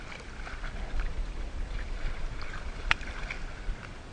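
Water sloshing and splashing around a dog wading in shallow water, heard from a camera strapped to the dog, over a steady low rumble, with scattered small splashes and ticks. One sharp click about two and a half seconds in.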